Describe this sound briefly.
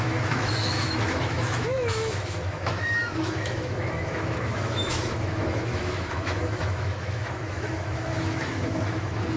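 Ghost train ride car running along its rails: a steady low rumble with clicks and clacks from the wheels and a hum that comes and goes.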